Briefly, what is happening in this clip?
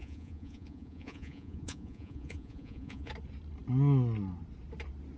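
Chewing a mouthful of chicken quesadilla.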